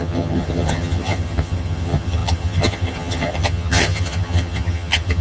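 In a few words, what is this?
shotgun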